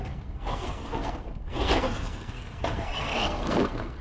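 Radio-controlled monster truck driving in short bursts of throttle across asphalt: motor whine and tyre noise coming and going several times, with a rising whine about three seconds in.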